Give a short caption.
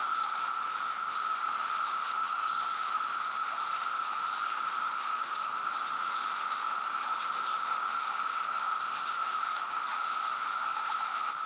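Two-tier garden fountain splashing steadily, water pouring from the upper bowl into the basin below.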